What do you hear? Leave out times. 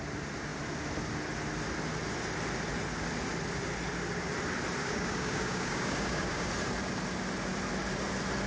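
Porsche Boxster's flat-six engine running at a steady cruise, mixed with tyre and wind noise from driving with the top down.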